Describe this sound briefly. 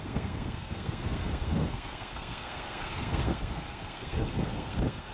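Diesel service truck's International DT466 engine running as its Liftmoore crane boom telescopes out, with an uneven low rumble that rises and falls.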